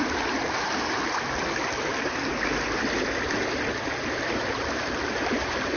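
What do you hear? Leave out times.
River current rushing steadily over a shallow riffle.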